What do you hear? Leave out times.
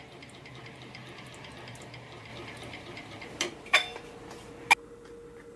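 Wooden spoon stirring thick yogurt in a stainless steel pot.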